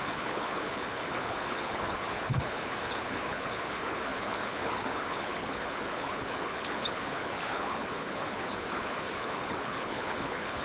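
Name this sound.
insect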